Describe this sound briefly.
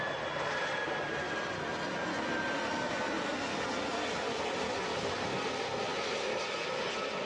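Lockheed C-5M Galaxy's four turbofan engines on landing approach, passing low with gear down.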